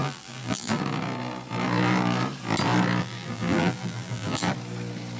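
Two metal Beyblade spinning tops circling in a plastic stadium, clashing with a sharp metallic click three times, about every two seconds.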